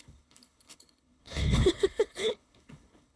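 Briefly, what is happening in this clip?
Kitten and chihuahua scuffling on a wooden floor, with collar and leash jingling.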